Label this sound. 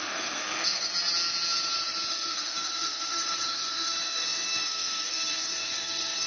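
angle grinder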